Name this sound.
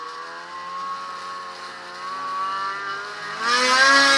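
snowmobile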